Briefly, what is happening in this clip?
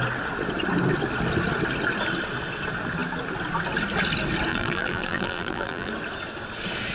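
A scuba diver breathing through a regulator, heard underwater.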